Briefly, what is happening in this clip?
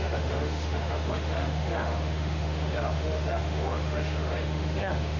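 Piston engine and propeller of a light training aircraft running at full throttle, a loud steady drone heard from inside the cockpit.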